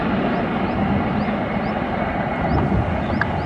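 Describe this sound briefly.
LHB express train's coaches running away along the track, a wheel-on-rail rumble that fades steadily as the last coach recedes.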